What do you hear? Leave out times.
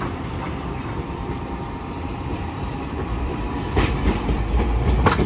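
Hiroshima Electric Railway 1900-series streetcar rolling slowly through a curve and over the track junction.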